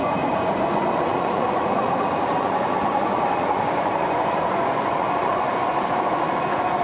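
Kataoka film slitter-rewinder running up to its top line speed of about 300 m/min: a steady, dense mechanical din of the rollers, shafts and moving film web.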